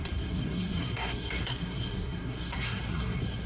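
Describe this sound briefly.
Metal spoon clinking and scraping against an enamel plate.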